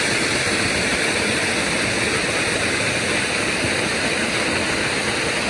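Steady rush of river water pouring over a low diversion dam.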